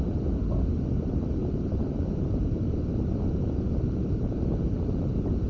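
Wind buffeting the microphone of an Insta360 ONE X2 camera aboard a sailing beach catamaran: a loud, steady low rumble.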